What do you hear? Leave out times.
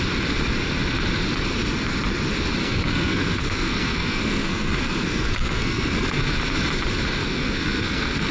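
Fast, flooded creek water rushing and breaking in waves around a whitewater kayak, with splashes of paddle strokes: a steady loud rush with a few brief louder surges.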